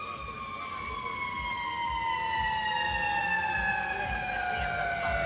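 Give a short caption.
Fire engine siren sounding one tone that slowly falls in pitch and grows louder.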